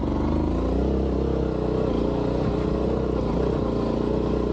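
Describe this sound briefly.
Honda XR190 motorcycle engine running steadily under way, its pitch and level holding fairly even.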